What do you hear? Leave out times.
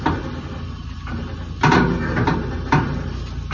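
Chicken and peppers sizzling faintly in a frying pan on a gas camp stove.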